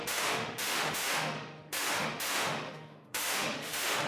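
A rapid string of semi-automatic pistol shots, about six, fired mostly in pairs about half a second apart, each shot ringing on in echo.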